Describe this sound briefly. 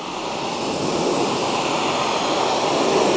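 Pressure-washer jet spraying water onto a car's bodywork, rinsing off snow foam.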